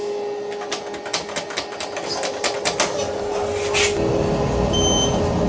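Inside a moving hotel elevator: a steady hum, a rapid run of sharp clicks in the first half, then a low rumble and a single short high-pitched beep about four and a half seconds in as the car arrives at its floor.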